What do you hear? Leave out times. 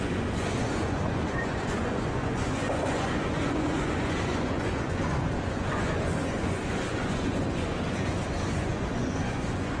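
Empty steel coal hopper cars of a freight train rolling past, with wheels clattering over the rail joints.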